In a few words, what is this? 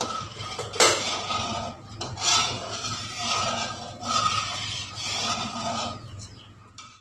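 spatula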